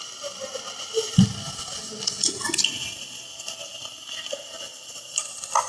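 Thin pieces of gym chalk crushed by gloved hands: one heavy crunching press about a second in, then crisp crackles and crumbling, and a couple of sharp cracks near the end.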